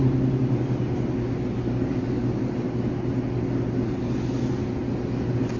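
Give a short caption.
Steady low mechanical hum of room machinery.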